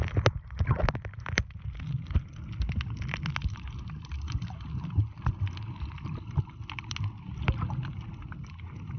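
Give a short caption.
Water sloshing at the surface.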